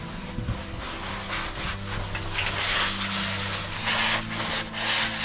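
Clothing and body scraping against cave rock while squeezing through a tight passage, in uneven bursts of scuffing.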